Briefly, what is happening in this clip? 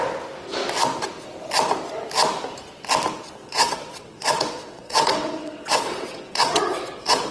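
A large kitchen knife chopping green onions on a wooden cutting board.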